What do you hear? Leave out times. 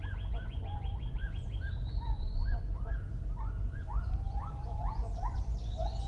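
Tropical rainforest chorus: many birds calling together with short rising and falling whistled notes and fast trills.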